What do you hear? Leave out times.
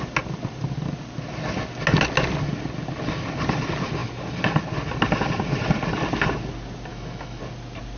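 Light clicks and taps of a smartphone being handled in the hand, coming in irregular groups.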